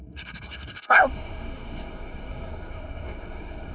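A golden retriever gives one short, loud bark, falling in pitch, about a second in, after a run of faint ticks.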